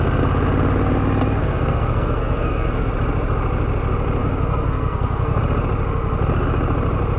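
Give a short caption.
Honda Rebel 1100's parallel-twin engine running steadily.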